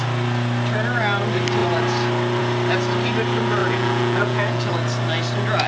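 Motor of a wild rice parcher running, driving the slow-turning stirring paddles, with a steady low hum.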